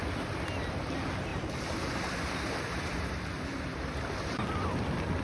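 Small Lake Ontario waves washing steadily onto a rocky, pebbly shore, with wind rumbling on the microphone. A faint gull call comes near the end.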